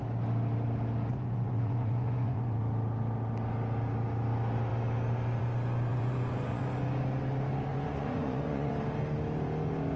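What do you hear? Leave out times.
Air-cooled 2.2-litre turbocharged VW Type 4 flat-four in a Beetle 1303, heard from inside the cabin running hard at track speed. Its note holds steady for long stretches and drops sharply a few times as the revs fall and pick up again.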